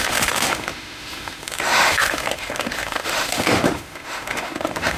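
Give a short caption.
Plastic wrapping film and cardboard packaging crinkling and rustling in irregular crackles as a new radiator is unwrapped by hand from its box.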